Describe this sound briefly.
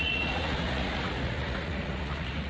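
Slow road traffic on a wet road: car engines running and tyres hissing through standing water.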